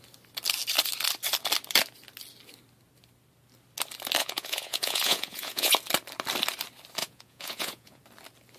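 Foil wrapper of an Upper Deck SPx hockey card pack being torn open and crinkled in the hands, in two bouts of crackling: one about half a second in and a longer one from about three and a half seconds in.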